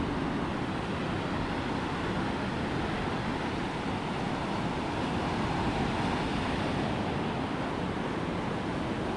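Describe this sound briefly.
Small sea waves breaking and washing over sand and boulders at the shoreline: a steady rush of surf that swells louder with each incoming wave.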